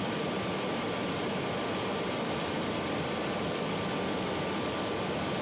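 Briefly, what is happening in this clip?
Helicopter in steady flight heard from inside the cabin: a loud, even engine and rotor noise with a constant thin whine running through it.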